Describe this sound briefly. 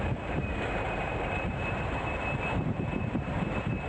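Long train of loaded open coal wagons rolling slowly past, the wheels rumbling and knocking over the track.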